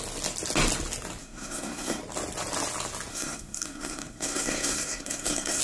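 Diamond painting canvas with its plastic cover film crinkling and rustling as it is handled and unrolled, with one sharp knock about a second in.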